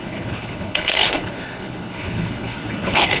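Small gold-plated impon metal jewellery, a chain and pendants, jingling and clinking as it is handled and set down, in a short burst about half a second in and again near the end.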